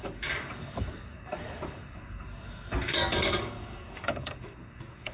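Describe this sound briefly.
Scattered clicks and clunks of hand tools and metal parts being handled on a zero-turn mower's steering linkage.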